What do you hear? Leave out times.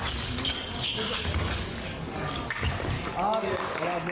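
Voices talking in a large, echoing sports hall, with scattered footsteps and knocks on the piste and wooden floor.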